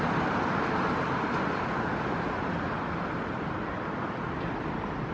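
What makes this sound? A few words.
crow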